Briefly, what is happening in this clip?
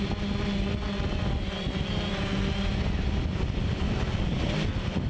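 DJI Phantom quadcopter's motors and propellers buzzing steadily, heard from the camera mounted on the drone, the pitch wavering up and down as it manoeuvres.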